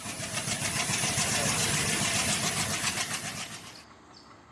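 A loud engine-like mechanical sound with a fast, even pulse. It swells and then fades out about four seconds in, giving way to much quieter station background noise.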